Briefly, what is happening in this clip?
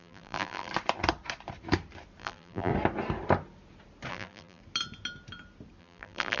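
Kitchen handling sounds: scattered knocks and clinks as a glass cup, a plastic food container and a plastic salad-spinner basket are handled and set down on the counter.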